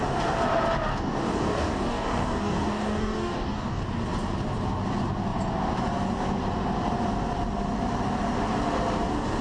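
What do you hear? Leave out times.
Ford Mustang GT/CS V8 driven hard on a race track, heard from inside the cabin: the engine note rises and falls as the car accelerates and slows through the corners, over steady road and wind noise.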